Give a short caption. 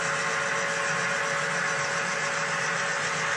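HO scale model train running on the layout: a steady engine-like hum with a few held tones, unchanging throughout.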